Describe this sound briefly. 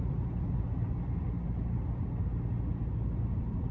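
Car driving along a road: a steady low rumble of engine and tyre noise.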